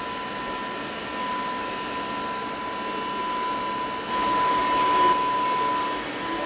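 Cincinnati Arrow 500 vertical machining centre powered up and idling: a steady whirring hum with a high, steady whine, swelling louder for about a second around the middle.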